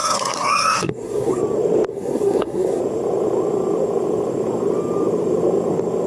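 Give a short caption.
Muffled water noise heard through a submerged camera: a steady low hiss with scattered sharp clicks.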